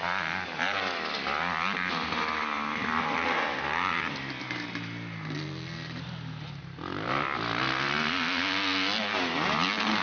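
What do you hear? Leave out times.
Motocross dirt bikes revving hard, engine pitch rising and falling as the riders work the throttle over jumps and whoops. The sound fades a little.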